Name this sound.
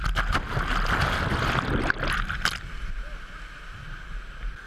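whitewater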